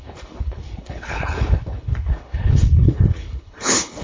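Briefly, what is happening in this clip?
Wind buffeting the camera microphone in irregular low gusts, with a hiker's heavy breathing after a steep, loose climb at high altitude.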